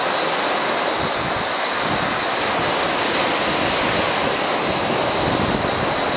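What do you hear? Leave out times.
Sea surf: small waves breaking and washing up the shore in a continuous rushing wash that swells and eases.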